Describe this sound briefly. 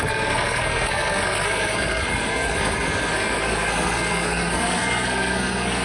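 Kubota L1-185 mini tractor's diesel engine pulling steadily in top (fourth) gear as the tractor drives off and gains speed.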